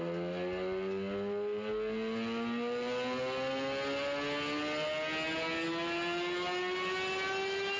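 Kawasaki ZX-10R inline-four with a slip-on exhaust and its catalytic converter removed, held at full throttle on a dyno and pulling up through the revs, its pitch rising slowly and evenly.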